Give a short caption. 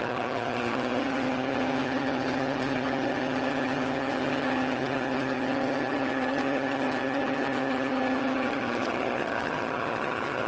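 Quadcopter camera drone's propellers humming steadily, the pitch gliding up and down a few times as it changes speed.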